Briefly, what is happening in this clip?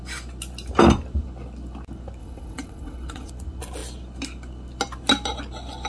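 Metal chopsticks and a spoon clinking and scraping against a ceramic noodle bowl.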